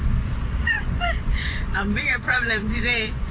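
A woman talking inside a car, over the steady low rumble of the car's cabin noise.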